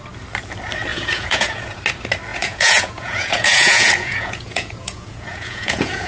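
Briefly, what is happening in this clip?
Hard plastic clicks and knocks from friction-powered toy monster trucks being handled and pushed on carpet, their body shells pressed and swapped.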